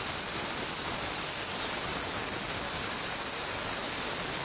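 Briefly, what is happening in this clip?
Angle grinder grinding a brick.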